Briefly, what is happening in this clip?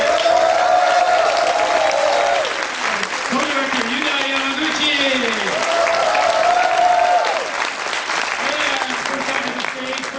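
Audience applauding steadily in a large hall, with voices calling out over the clapping at several points.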